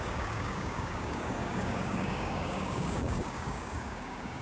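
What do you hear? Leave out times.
Wind buffeting the microphone in gusts, with road traffic noise.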